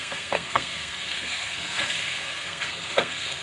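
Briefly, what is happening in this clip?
Gajar ka halwa (grated carrots cooked down with sugar) sizzling steadily in a nonstick kadai while a silicone spatula stirs and scrapes it, with irregular soft scrapes and taps against the pan. The sugar has released its water and the wet halwa is being cooked on a slow flame until that syrup dries off.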